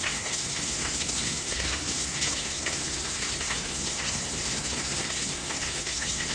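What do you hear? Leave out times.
Steady rainstorm: rain falling without let-up, a dense patter of drops.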